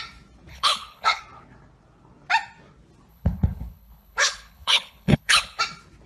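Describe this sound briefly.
A French bulldog puppy barking in a string of short, high yaps, mostly in quick pairs with brief pauses between.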